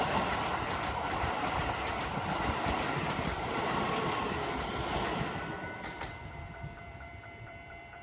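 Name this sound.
train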